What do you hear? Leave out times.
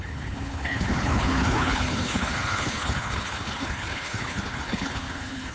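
Brightline passenger train, hauled by a Siemens Charger locomotive, passing at speed.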